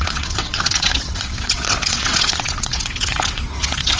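Clear plastic bag around a toy train crinkling as hands handle it and work it open, a faint run of small irregular crackles.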